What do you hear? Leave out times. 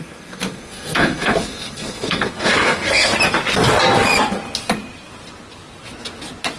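Metal transmission cooler lines clinking, knocking and scraping against the transmission and frame as they are worked into place by hand. The clicks come irregularly, with a few brief metallic rings.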